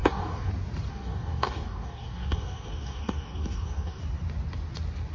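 Tennis serve: the racket strikes the ball with a sharp pop about a quarter second in, followed by a fainter ball hit from the far end of the court about a second and a half later. From about two seconds in, a high, evenly pulsed trill runs for about two seconds over a low, steady rumble.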